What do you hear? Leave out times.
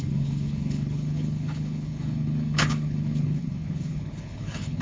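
An engine runs steadily.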